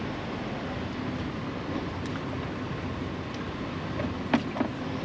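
Steady rumble of idling diesel semi-truck engines, with a couple of brief clicks a little past halfway.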